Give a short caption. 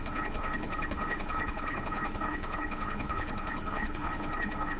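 Head-skimming machine taking a cutting pass across the aluminium face of a Vauxhall cylinder head: a steady machine hum of the spinning cutter with a fast, even chatter.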